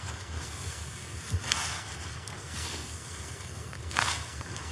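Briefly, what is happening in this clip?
Wet Lanshan 2 tent fabric and its nylon stuff sack rustling in short bursts as the tent is pushed down into the sack.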